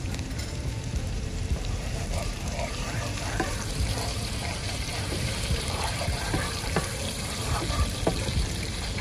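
Garlic butter sauce sizzling and bubbling in a frying pan, stirred with a wooden spoon. The sizzle gets louder about three and a half seconds in.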